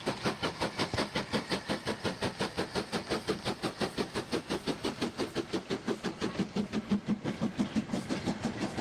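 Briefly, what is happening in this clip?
LMS Stanier Class 8F two-cylinder 2-8-0 steam locomotive working a heavy freight train.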